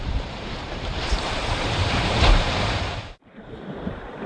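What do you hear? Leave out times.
Wind buffeting the microphone over the sound of sea waves washing against rocks.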